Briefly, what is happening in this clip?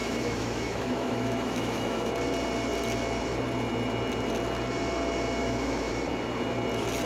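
Shark upright vacuum cleaner running steadily over a rug, a constant motor hum with a high whine.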